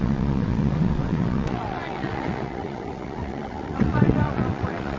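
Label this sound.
background noise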